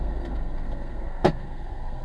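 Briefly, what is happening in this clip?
Steady low vehicle rumble heard through a dashcam in a stopped car.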